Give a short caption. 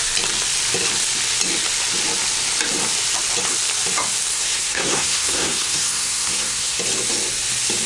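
Minced shrimp and pork pieces frying in oil in a wok, sizzling steadily, while a metal spatula stirs and scrapes across the pan in repeated strokes.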